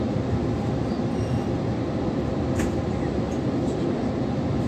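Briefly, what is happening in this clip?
Passenger train running at speed, heard from inside the carriage: a steady rumble of wheels and running gear with no clear beat, broken only by a few faint ticks.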